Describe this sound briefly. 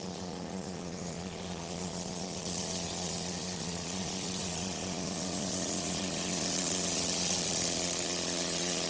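Antique farm tractor engine running hard under load while dragging a weight-transfer pulling sled.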